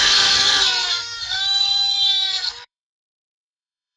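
A crowded pen of lambs bleating all together in answer to a person's "maa": two long, loud chorus calls, the second starting about one and a half seconds in. The sound then cuts off suddenly.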